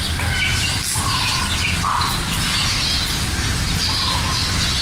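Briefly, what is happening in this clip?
Young chickens calling: a scatter of short peeps and cheeps.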